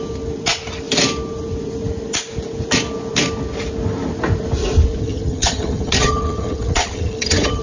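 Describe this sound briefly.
Dry lasagna noodles being snapped into pieces by hand.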